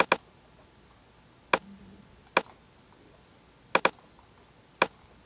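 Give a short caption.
Computer mouse clicking.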